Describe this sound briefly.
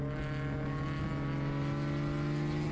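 MGB race car's four-cylinder B-series engine heard from the cockpit, pulling hard with the revs climbing slowly.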